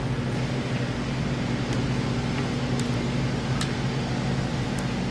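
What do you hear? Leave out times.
Steady low mechanical hum with a constant drone, broken by a few faint clicks.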